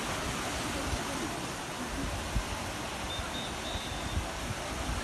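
Small sea waves washing and splashing against a rocky beach, with wind buffeting the microphone.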